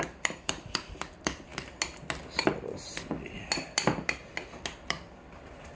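Metal spoon mashing avocado in a bowl, clinking and scraping against the bowl in a run of irregular clicks that thin out near the end.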